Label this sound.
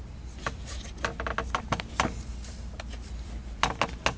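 soft top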